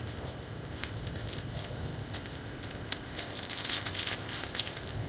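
Small plastic dressing sachet being squeezed and crumpled by hand: faint crinkling and crackling that gets busier about three and a half seconds in.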